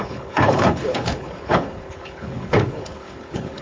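Irregular clunks and scrapes in a small aluminum boat, about six in four seconds, the sharpest at the very start and another strong one near the three-second mark.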